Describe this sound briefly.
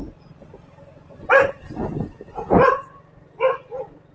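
A dog barking repeatedly, about ten short barks in an irregular series, over a low steady hum.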